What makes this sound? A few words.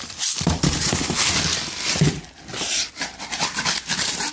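plastic bag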